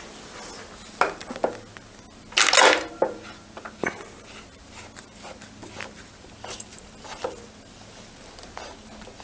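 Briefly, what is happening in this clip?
Intermittent metal clinks, knocks and scraping as bolts and parts are worked into place on a planer's cast-iron top casting, with one sharp clank.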